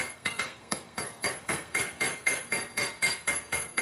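Hand hammer striking a hot railroad-spike fork tine on an anvil, drawing the tine out. About four blows a second with a brief pause about a second in, each blow leaving a bright metallic anvil ring.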